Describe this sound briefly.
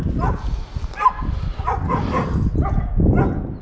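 Hunting dogs barking and yelping repeatedly in short calls.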